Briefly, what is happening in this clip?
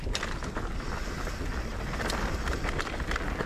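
Mountain bike riding fast down a dirt trail: wind buffets the camera microphone over steady tyre noise, with frequent knocks and rattles from the bike over rough ground.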